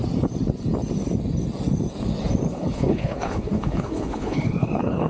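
Electric mountain bike ridden fast over a bumpy dirt path: a dense rumble with irregular knocks and rattles from the tyres and frame. About four and a half seconds in, the whine of the CYC X1 Pro Gen 4 mid-drive motor rises steadily in pitch as the bike accelerates.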